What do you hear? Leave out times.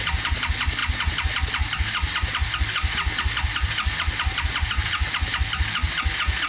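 A 1996 Suzuki King Quad 300's single-cylinder four-stroke engine is cranked over by its electric starter with an even rhythm.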